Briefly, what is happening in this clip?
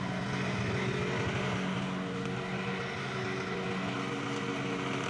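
Small gasoline engine of lawn-care equipment running steadily under load.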